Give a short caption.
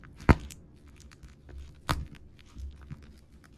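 Fingertips tapping and scratching on a plastic-wrapped cardboard box, with crinkles of the film and a few irregular sharper taps.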